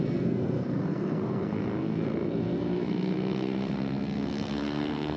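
Motorcycle engines running steadily.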